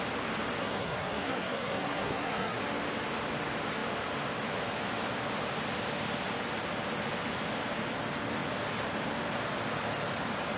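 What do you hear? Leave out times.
New Holland CR1090 combine harvester running while it harvests oilseed rape: a loud, steady rushing drone of engine and threshing machinery.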